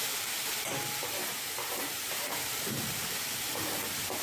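Mixed vegetables and chopped tomatoes sizzling in oil in a steel kadhai, with a steady hiss. They are being stirred: the utensil scrapes and knocks against the pan now and then, the loudest knock about half a second in.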